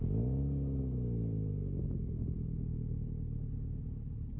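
2021 Mini Cooper S's turbocharged four-cylinder engine heard at its twin centre exhaust tailpipes. The revs flare up sharply at the start and sink back over about two seconds, then it idles steadily.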